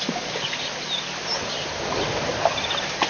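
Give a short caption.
Birds chirping: many short, high calls scattered over a steady outdoor background hiss.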